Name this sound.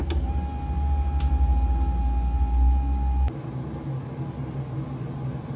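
electric motor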